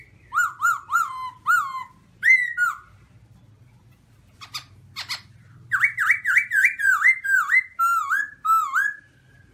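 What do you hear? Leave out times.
Black-throated laughingthrush (Garrulax chinensis) singing: loud whistled phrases that swoop up and down in pitch, mixed with harsh, clicky notes and broken by short pauses.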